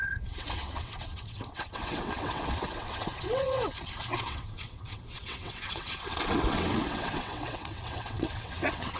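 Dogs wading and splashing in shallow river water at a gravel edge, with scattered splashes.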